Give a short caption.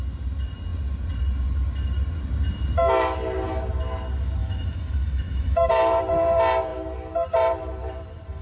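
Amtrak GE P42DC locomotive's air horn played as a horn show over the low rumble of the approaching diesel.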